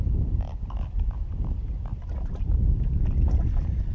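Wind rumbling on the microphone, a steady low buffeting, with a few faint knocks in it.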